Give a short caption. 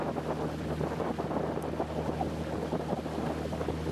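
Motor launch's engine running steadily under way, with water rushing past the hull and wind buffeting the microphone.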